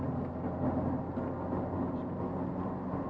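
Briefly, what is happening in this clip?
Engine and road noise of a moving car, heard from inside the cabin, with the low engine drone rising and falling in pitch.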